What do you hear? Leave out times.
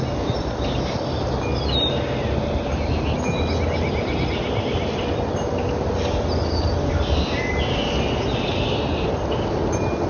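Low, distant rumble of a Boeing 777-200 airliner passing high overhead at cruising altitude, slowly fading, with small birds chirping now and then.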